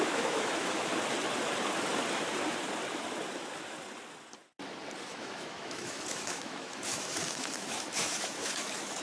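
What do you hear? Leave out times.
A small waterfall spilling over rocks into a stream.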